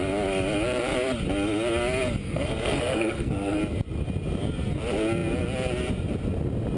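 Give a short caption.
Dirt bike engine revving hard as it is ridden flat out around a motocross track, its pitch climbing and dropping again and again through the gear changes. Heavy wind rush on the helmet-mounted microphone runs under it.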